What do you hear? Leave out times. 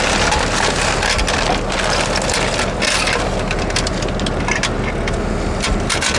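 Plastic drill bit case being handled, opened and shut: irregular sharp clicks and knocks.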